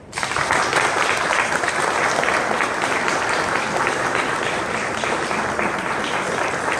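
An audience starts clapping suddenly just under half a second in, once the final chord of a grand piano duet has faded to a faint tail. The applause then continues at a steady level.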